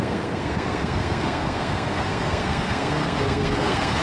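Sea surf washing and splashing, with wind buffeting the microphone: a steady rushing noise throughout.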